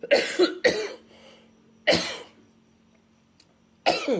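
A man coughing: two coughs in quick succession near the start, another about two seconds in, and a fourth near the end.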